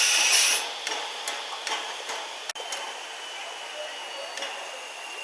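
Train releasing compressed air in a short, loud hiss lasting just under a second. It is followed by quieter running noise with scattered clicks and, from about halfway, a faint steady high whine.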